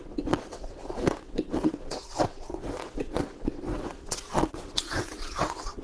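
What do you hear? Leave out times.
Hard, crunchy ice being bitten and chewed up close: many crisp cracks and crunches in quick succession as big bites break off a block of frozen coloured ice.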